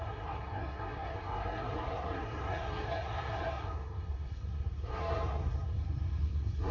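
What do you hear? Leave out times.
Train horn sounding a chord in several blasts.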